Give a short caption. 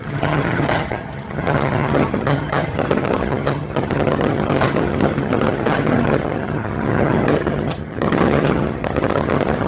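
Fireworks display: aerial shells bursting in a rapid, unbroken string of bangs and crackling.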